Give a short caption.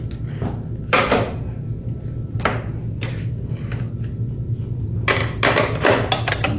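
Scattered sharp clicks and knocks of a motorcycle tail section's plastic parts, wiring connectors and tools being handled.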